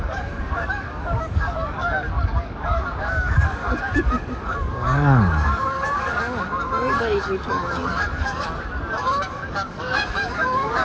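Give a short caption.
A flock of Canada geese flying over in formation, many birds honking at once in a dense, overlapping chorus that runs on without a break.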